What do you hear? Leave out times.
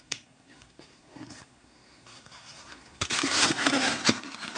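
Hands handling a boot and its packing stuffing.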